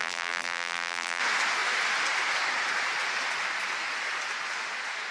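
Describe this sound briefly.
Audience applauding after a violin-and-orchestra piece.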